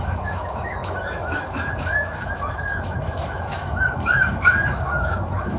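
Young beagle puppies, about five and a half weeks old, whimpering in a string of short high squeaks, with scattered light clicks.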